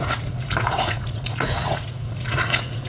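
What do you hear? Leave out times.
Wooden spoon stirring thick, creamy macaroni in an enamel pot: irregular soft scrapes and squelches, with the spoon knocking against the pot, over a steady low hum.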